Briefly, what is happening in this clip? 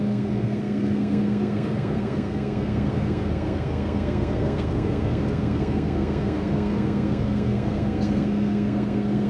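Steady, loud hum of an MTR station platform.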